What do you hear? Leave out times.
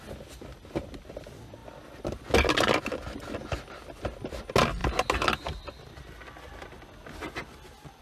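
Toyota Corolla's plastic centre-console trim around the automatic gear selector being handled and pressed back into place: scattered clicks, knocks and rattles, with several louder snaps.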